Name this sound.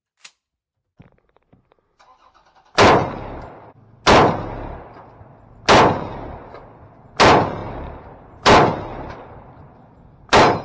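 rifle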